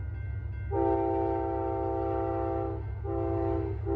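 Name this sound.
train horn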